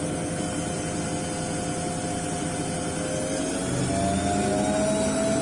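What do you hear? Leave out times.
Front-loading washing machine running, its motor and turning drum giving a steady hum with several tones. The tones slowly rise in pitch and grow louder as the drum speeds up.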